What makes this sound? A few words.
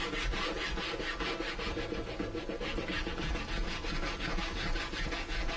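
sanding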